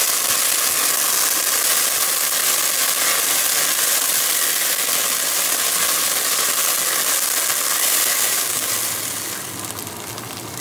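Diced onions and minced garlic sizzling in hot olive oil in a nonstick pot, a steady frying hiss that fades somewhat near the end. This is garlic being sautéed for about a minute after the onions have turned golden.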